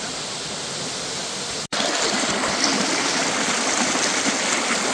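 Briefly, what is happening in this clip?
Erskine Falls waterfall: water pouring and splashing in a steady, even rush.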